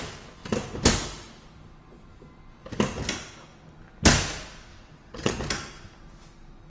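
A series of about eight sharp thumps, each fading out quickly, mostly coming in pairs a fraction of a second apart, the loudest near the start and about four seconds in.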